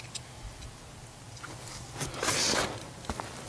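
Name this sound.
handling noise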